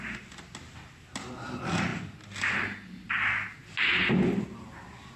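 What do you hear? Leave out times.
Billiard-hall sounds.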